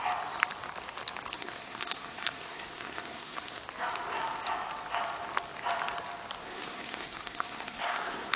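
A hunting dog barking from a distance in four short bouts of quick barks, holding a capercaillie treed so the hunter can approach. Scattered faint ticks come in between the bouts.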